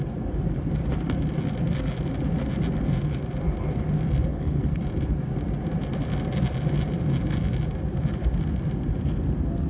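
Jet airliner taking off, heard inside the cabin: a steady, loud low rumble and roar from the engines at takeoff thrust as the plane lifts off the runway and climbs.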